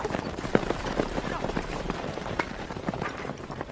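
A group of people running on a dirt path through brush: a rapid jumble of footsteps with rustling, and a man's brief shout of "快" ("hurry") at the very start.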